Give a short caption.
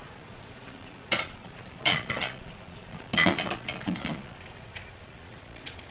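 Boiled lobster shell being cracked and pulled apart by hand, with a small fork clinking against the shell and the plate.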